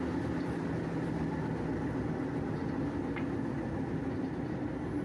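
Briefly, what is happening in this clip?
A machine running steadily with a low hum.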